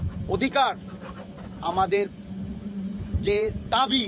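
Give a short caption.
A man speaking loudly in short impassioned bursts, over the steady low hum of an idling vehicle engine.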